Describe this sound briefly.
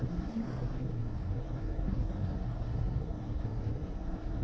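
Lorry cab interior: the engine and road noise as a steady low rumble while the truck rolls slowly.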